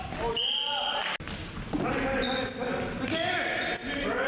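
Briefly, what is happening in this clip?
A basketball being dribbled and bouncing on a hardwood gym floor, repeated knocks ringing in a large gymnasium, with players' voices calling over the game.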